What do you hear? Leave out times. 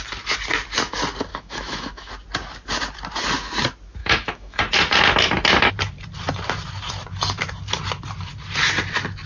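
Hands handling and opening toy packaging: irregular scraping, rubbing and tearing of cardboard and plastic.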